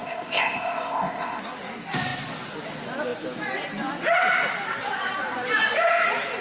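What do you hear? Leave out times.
Small dog barking in short, high-pitched yips that fall in pitch, a handful spread through the run.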